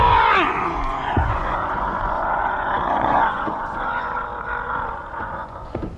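A person's long drawn-out vocal cry, loudest in the first second and then slowly fading away over about five seconds.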